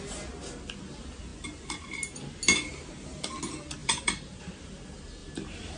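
Chopsticks clinking and tapping against a plate of food as a helping is picked up: a handful of sharp clinks, the loudest about two and a half seconds in.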